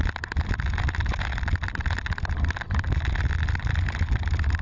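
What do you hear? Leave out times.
Loud wind buffeting and rumble on an action camera riding on a mountain bike as it descends a dirt flow track. The noise dips briefly a few times.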